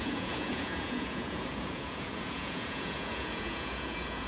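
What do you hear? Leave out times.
Freight cars of a long train rolling past with wheel clatter on the rails.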